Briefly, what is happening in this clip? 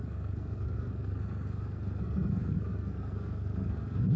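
Heavy rain and gusty wind on a car, heard from inside the cabin as a steady low rumble.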